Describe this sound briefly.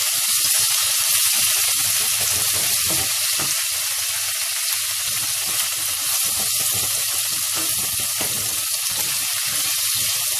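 Grated garlic sizzling in hot oil in a stainless steel pot while it is stirred with a wooden spoon.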